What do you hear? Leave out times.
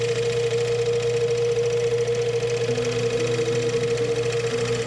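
Wood lathe motor running with a steady hum while a turning tool cuts the inside of a spinning cherry bowl, throwing off shavings.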